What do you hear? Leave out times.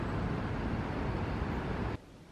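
City street ambience.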